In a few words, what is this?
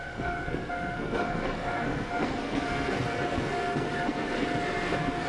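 crossing bell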